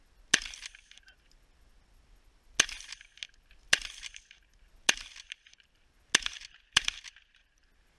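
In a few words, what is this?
shotgun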